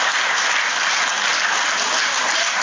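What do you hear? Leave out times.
Audience applauding steadily: many hands clapping at once.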